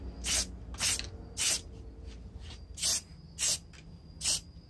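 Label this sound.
spray paint can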